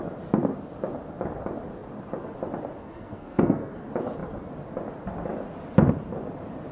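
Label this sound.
fireworks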